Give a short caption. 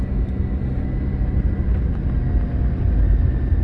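A car driving, heard from inside the cabin: a steady low rumble of engine and road noise, with a faint tone slowly rising and falling.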